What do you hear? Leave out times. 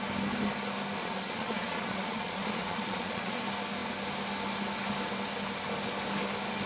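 Electric countertop blender running steadily as it mixes banana cake batter.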